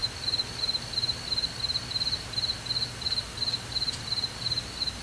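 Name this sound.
cricket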